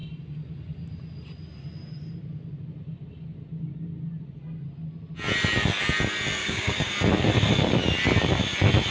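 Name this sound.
angle grinder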